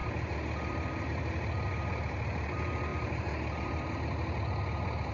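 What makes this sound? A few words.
truck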